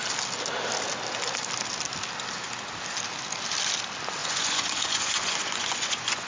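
Footsteps through dry fallen leaves and sticks: a steady run of crunching and crackling as the leaf litter is trodden, with a louder crunch near the end.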